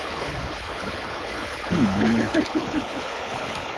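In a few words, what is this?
river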